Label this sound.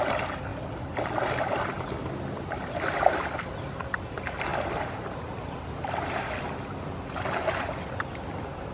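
wading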